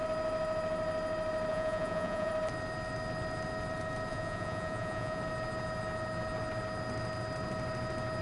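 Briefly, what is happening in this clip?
Steady hum made of several fixed tones over a bed of noise.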